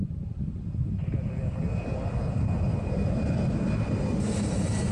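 Twin-engine jet airliner climbing out at takeoff power: a steady low engine rumble growing louder. A high whine comes in about a second in, and a bright hiss builds near the end as the jet comes overhead.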